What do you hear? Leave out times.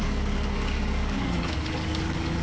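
Heavy diesel engine of farm machinery running steadily at constant speed.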